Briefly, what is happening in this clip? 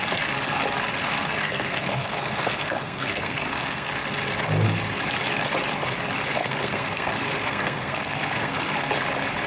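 Immersion hand blender running steadily in a small metal saucepan, its blade puréeing fruit jam with whole fruit pieces.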